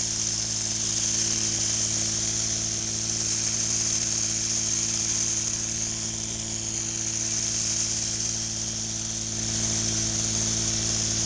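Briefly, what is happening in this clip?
Small outboard motor running at a steady speed, pushing a small boat along.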